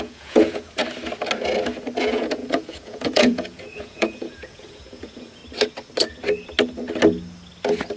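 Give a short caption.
A knife cutting and scraping through a thin clear plastic jar.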